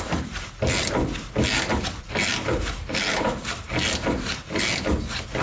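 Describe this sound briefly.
Hand ratchet on a long socket extension backing out a Triumph TR3 body bolt that has just broken loose.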